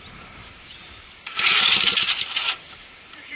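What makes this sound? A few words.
lawn mower engine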